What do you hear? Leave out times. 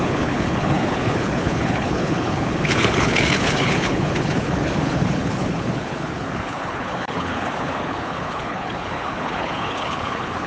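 Alstom Citadis 302 tram pulling away from a stop.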